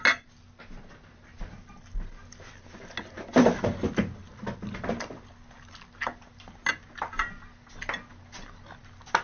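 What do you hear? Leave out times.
A person eating fried chicken: chewing and mouth sounds with scattered clicks and clinks of dishes.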